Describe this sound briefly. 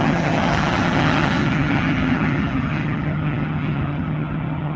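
Gulfstream G600 business jet landing, its two Pratt & Whitney PW815GA turbofans running throughout. The jet noise swells as it passes close by, with a whine falling in pitch.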